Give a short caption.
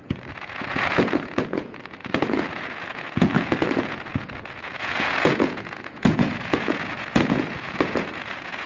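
Fireworks display.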